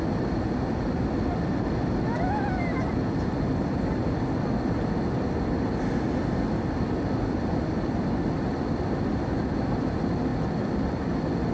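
Steady airliner cabin noise on descent: jet engines and rushing airflow heard from inside the cabin, with a faint steady high whine.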